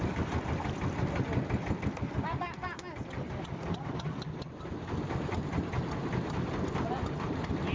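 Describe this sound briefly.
Engine of a klotok, a motorised wooden river boat, running with a fast, even chugging, the sound the boat is named after.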